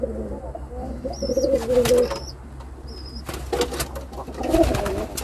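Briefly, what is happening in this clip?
A courting pair of domestic pigeons cooing over and over in low, repeated phrases, with a few sharp knocks scattered between them.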